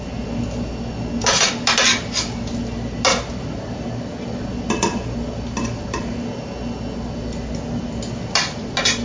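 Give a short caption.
Metal tongs clinking against a stainless steel skillet and a ceramic plate as sauced chicken wings are lifted out and plated: scattered sharp clinks, often two or three in quick succession, over a low steady hum.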